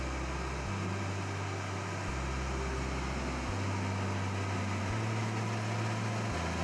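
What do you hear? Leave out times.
Case IH SPX4420 self-propelled sprayer's diesel engine running steadily as the machine drives, an even mechanical hum and rush.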